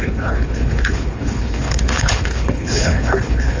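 Light eating sounds at a table: chewing salad, with a few soft clicks and crinkles from a plastic clamshell salad container, over a steady low room hum.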